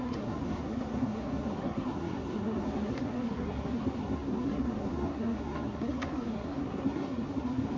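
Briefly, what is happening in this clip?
Diesel engine of a JCB 3DX backhoe loader running steadily at an even speed, without revving.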